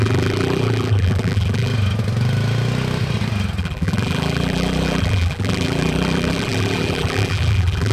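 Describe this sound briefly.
Quad bike (ATV) engine revving up and down under load as it climbs a steep rocky track, its pitch rising and falling again and again and easing off briefly a few times.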